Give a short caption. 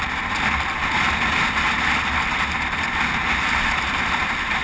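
Steady rush of wind on a GoPro's microphone together with the tyre hum of road bicycles rolling on asphalt.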